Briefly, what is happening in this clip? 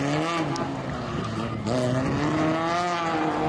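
Autobianchi A112 rally car's four-cylinder engine revving hard, its pitch climbing and dropping over and over as the car accelerates and slows through a tight cone course.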